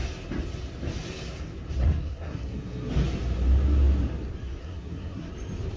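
A low, uneven rumble, with louder swells about two seconds in and again around four seconds in.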